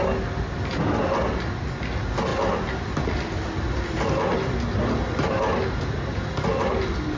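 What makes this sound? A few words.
labeling machine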